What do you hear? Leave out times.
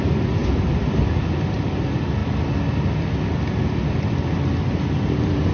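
Diesel engine of a Western Star rear-loader garbage truck, roaring at raised revs to drive the Pak Mor packer's hydraulics through a compaction cycle.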